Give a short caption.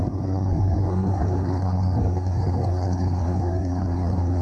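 Motorcycle engine running steadily at cruising speed, heard from a helmet-mounted camera on the ride.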